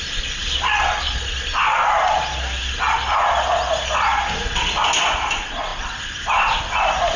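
An animal calling repeatedly, about seven separate cries of under a second each, over a steady low hum.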